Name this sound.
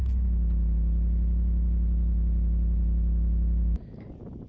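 car engine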